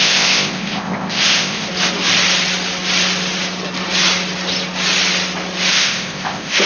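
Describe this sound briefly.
Pitchfork working straw bedding in a horse stall.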